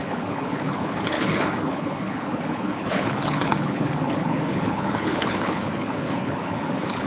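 Milk tea bubbling faintly at a boil in an aluminium pot, while a ladle pours it back into the pot in a stream, with brief louder splashes a few times.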